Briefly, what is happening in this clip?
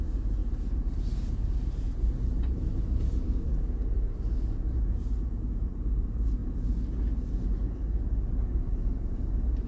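Low steady rumble of a camper van's engine and tyres, heard from inside the cab as it drives slowly up the stern ramp and onto a ferry's vehicle deck.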